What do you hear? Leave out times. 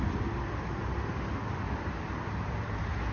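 Steady outdoor background noise: a low rumble with a hiss above it and no distinct events.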